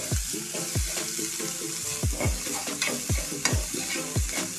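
Dried fish frying in coconut oil in a non-stick pan, being fried until it browns. The oil sizzles steadily while a metal spoon stirs and scrapes the flakes around in repeated strokes, about two a second.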